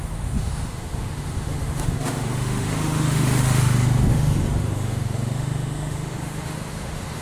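A motor vehicle drives past. Its engine sound rises to a peak about three and a half seconds in and then fades away.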